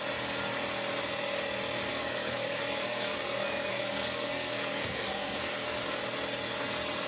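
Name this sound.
engine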